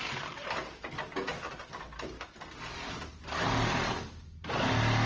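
Handheld power tool chattering against the rusted steel of a car's quarter panel in short bursts as the panel is cut free. About four and a half seconds in, a steady machine hum starts and holds.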